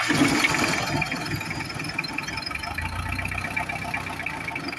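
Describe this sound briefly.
A four-cylinder diesel engine, its glow plugs all working again, fires up almost at once and settles into a steady idle. The quick start shows the hard starting from the two dead glow plugs is cured.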